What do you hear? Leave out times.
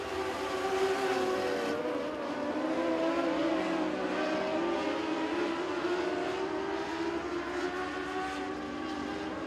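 Several Mod Lite dirt-track race cars racing together at speed, their engines making a continuous high-pitched drone that wavers up and down in pitch as they go through the turns and pass.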